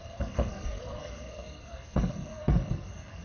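Aerial firework shells bursting: a pair of booms close together just under half a second in, then two louder booms about half a second apart near two and two and a half seconds in, each trailing off into echo.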